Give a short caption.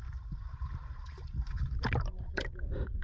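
Water sloshing and gurgling around a camera dipping under the surface beside the boat, over a steady low rumble.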